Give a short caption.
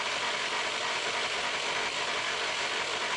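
DeWalt variable-speed polisher running steadily, its airway cloth buffing wheel, loaded with brown tripoli rouge, rubbing against a polished metal wheel: a motor whine over the hiss of the buff on the metal.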